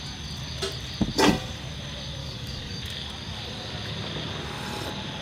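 Crickets chirping steadily in a high, rapid, even pulse, with a couple of sharp clinks of a spoon against a ceramic bowl; the louder clink comes about a second in.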